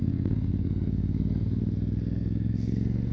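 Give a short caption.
Honda RC51's 1000cc V-twin engine running under way, its pitch slowly rising as the bike accelerates.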